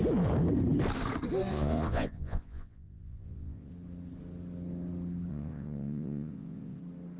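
Racing quadcopter motors whining and shifting in pitch as the quad crashes into palm fronds, with sharp clatters of the propellers striking the leaves; the motors cut out about three seconds in. A faint steady hum follows.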